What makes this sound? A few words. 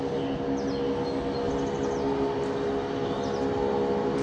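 motorboat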